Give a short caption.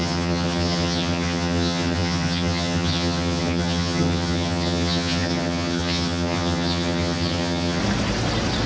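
Water running and splashing in a stone street fountain, a steady rushing noise with a low hum underneath.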